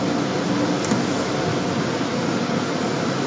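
Steady hum of a car's ventilation fan, heard inside the cabin.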